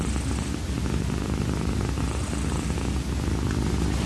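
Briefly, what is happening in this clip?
Domestic cat purring, a faint steady low rumble, while it lies contentedly against a person's chest.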